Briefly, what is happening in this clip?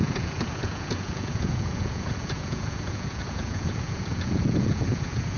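Roadside noise: a steady rumble of passing traffic with indistinct voices in the background.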